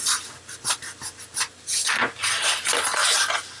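Cardstock sliding and rubbing against a cutting mat and against itself as it is folded corner to corner and pressed flat by hand: a string of short papery rustles and swishes.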